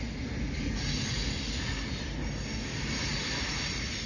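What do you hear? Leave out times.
Freight cars (hoppers, a boxcar and gondolas) rolling across a steel girder bridge: a steady heavy rumble of wheels on rail, with thin high wheel squeal now and then.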